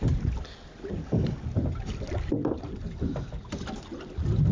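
Sea water slapping against the hull of a small fishing boat, an uneven low rumble with scattered handling knocks on the deck; one sharper, louder knock about two and a half seconds in.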